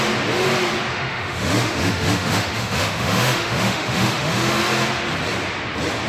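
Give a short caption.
Monster truck engine revving hard, its pitch climbing and dropping in repeated surges as the truck jumps and drives past close by.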